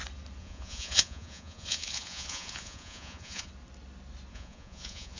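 Thin Bible-paper pages of a new Bible being flipped and turned, with a few sharp crackles near the start and about a second in, then fainter rustling. The pages are sticking together, as a never-used Bible's do, and crackle as they peel apart.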